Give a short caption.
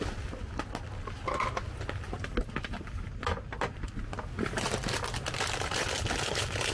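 Plastic food packets crinkling and tearing as instant noodle packets are ripped open and emptied into a pan, in long crackly stretches broken by small clicks and taps.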